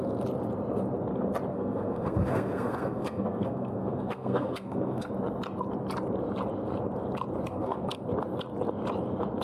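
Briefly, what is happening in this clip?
A person chewing and biting into pork leg meat, with many quick wet mouth clicks and smacks.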